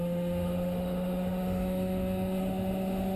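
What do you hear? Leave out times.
Sport motorcycle's engine running under way, heard from on the bike.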